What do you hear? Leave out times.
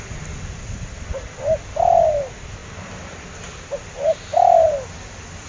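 Spotted dove (derkuku) cooing.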